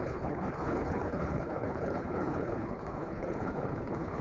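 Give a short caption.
Adventure motorcycle's engine running steadily at low trail speed on a gravel dirt track, heard up close from a camera mounted on the bike. A faint higher whine comes and goes several times.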